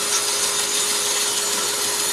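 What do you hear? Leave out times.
Bandsaw cutting through a white oak slice.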